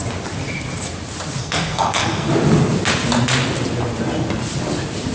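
Table tennis ball struck by rubber-faced paddles and bouncing on the table during a rally: four sharp clicks in two quick pairs.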